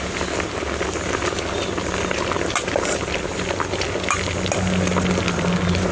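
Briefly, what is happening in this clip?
A metal ladle stirring halved bananas in a pot of simmering water, with scattered clinks and scrapes against the metal pot and bubbling from the boil, over a low steady hum.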